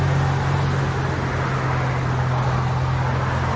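2024 BMW X1 M35i's 2.0-litre turbocharged four-cylinder, muffler removed and in sport mode, running with a steady low drone at low revs as the car pulls away slowly.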